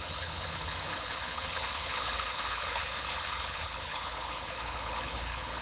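Vehicle engine idling steadily, a continuous low rumble with an even hiss over it, heard from inside the cab.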